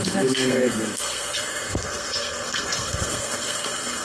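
Fried peanuts being picked by hand off a plate: scattered light clicks and taps of nuts and skins against the dish, with one dull knock about two seconds in.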